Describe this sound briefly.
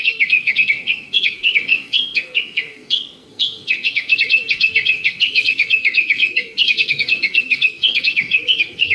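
Japanese bush warbler (uguisu) singing: a held whistle, a sharp upswept note.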